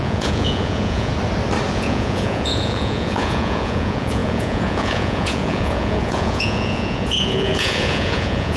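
Tennis rally: a serve and then racket strokes on the ball, six sharp hits about a second and a half apart, the loudest about three seconds in, over a steady background hum.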